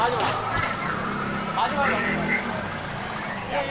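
Street noise: voices of people talking nearby over the low, steady rumble of a vehicle going by, with a single knock about a second in.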